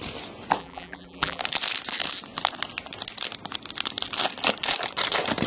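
A trading card pack's wrapper being torn open and crinkled by hand, a dense crackling that thickens from about a second in.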